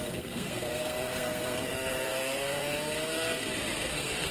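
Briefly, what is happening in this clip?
Rotax Max 125 cc single-cylinder two-stroke kart engine at racing speed.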